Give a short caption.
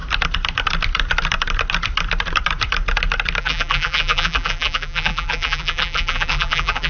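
Steady, fast typing on an Archon AK87 hot-swap mechanical keyboard with Everglide Red 67g linear switches, fitted with switch films and unlubricated, under white PBT keycaps.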